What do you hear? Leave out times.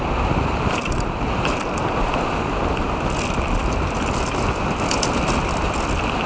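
Mountain bike riding fast down a gravel trail: wind buffeting the action camera's microphone over the steady rumble of the tyres on loose gravel, with scattered clicks and rattles from stones and the bike.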